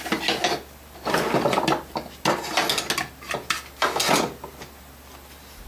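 Hand tools and small parts being handled on a workbench: a run of irregular clicks, knocks and rattles lasting about five seconds.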